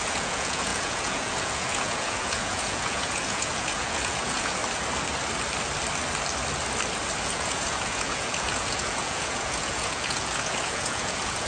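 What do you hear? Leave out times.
Steady rain falling: an even hiss dotted with scattered sharper drop ticks.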